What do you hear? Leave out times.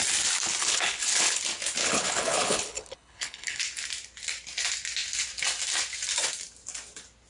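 Plastic wrapping and cardboard packaging crinkling, crunching and tearing in irregular bursts as a new replacement water filter cartridge is unwrapped by hand.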